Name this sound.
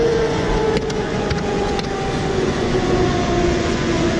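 helicopter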